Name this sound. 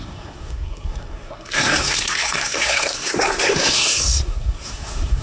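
splashing water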